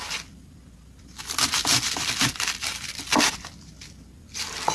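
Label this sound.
chip bag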